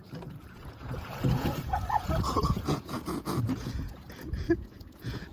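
Water sloshing and splashing around a snorkeller getting into the sea, with wind rumbling on the microphone in uneven gusts.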